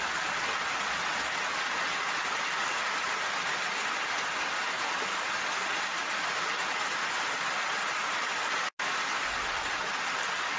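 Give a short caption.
Steady rainfall: an even hiss of rain falling on surfaces.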